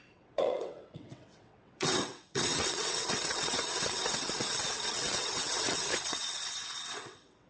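Electric mixer grinder with a steel jar grinding dry dates (kharek): a short pulse about one and a half seconds in, then it runs for about five seconds and stops. Metal clinks from the jar and lid come before it starts.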